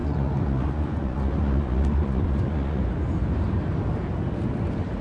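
Tram approaching slowly along street track: a steady low rumble, mixed with wind on the microphone and a few faint ticks.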